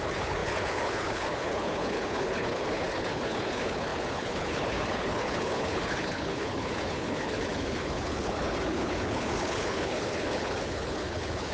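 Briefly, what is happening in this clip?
Freight cars rolling past at close range, their wheels clattering over the rail joints.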